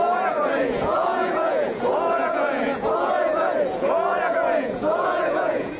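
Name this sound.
chanting crowd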